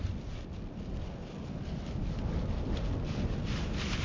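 Wind buffeting the microphone: an uneven low rumble, with louder hissing gusts from about three seconds in.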